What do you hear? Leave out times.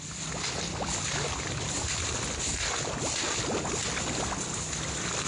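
Wind buffeting a phone microphone, a steady low rush, with irregular swishes of tall grass brushing past as someone walks through it.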